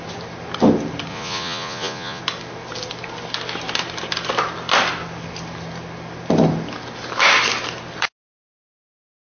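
Plastic clicks and knocks from an HP CC530A toner cartridge being handled while its end pieces come off, a few sharp knocks over a faint hum. The sound cuts out completely a little after eight seconds in.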